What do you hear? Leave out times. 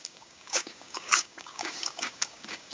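Raw celery being bitten and chewed: a run of crisp, irregular crunches.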